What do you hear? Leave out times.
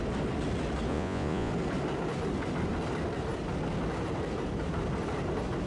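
New York City subway R62A train running over an elevated steel structure, its wheels clattering over rail joints in a loud, steady rumble.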